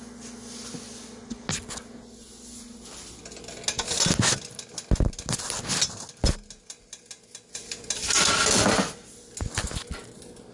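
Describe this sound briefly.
Kitchen handling noises: scattered knocks and clatter of cookware.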